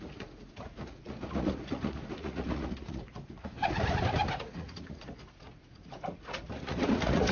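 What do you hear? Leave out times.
Young racing pigeons cooing in a small loft, with several bursts of wing-flapping and splashing as they bathe in a shallow crate of water.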